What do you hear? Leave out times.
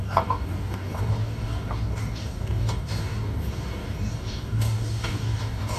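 Light clicks and cracks of nut shells being peeled and nuts clinking in a glass bowl, over a steady low hum.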